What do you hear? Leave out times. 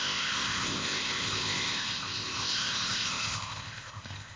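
Small commuter motorcycle engine revved hard while the rear tyre spins on loose dirt.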